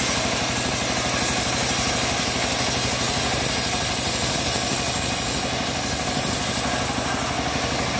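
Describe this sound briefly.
Homemade bandsaw mill sawing lengthwise through a teak log. A steady machine drone runs under the high hiss of the blade in the wood, which swells and eases as the log is fed.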